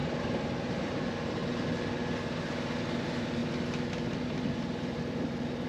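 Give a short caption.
A small sailboat's auxiliary engine running steadily under the rush of wind and water.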